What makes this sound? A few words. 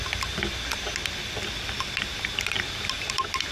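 rain on camera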